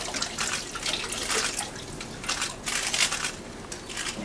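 Water dripping and trickling off a laptop as it is lifted out of a tub of water, falling back into the water in irregular patters and splashes.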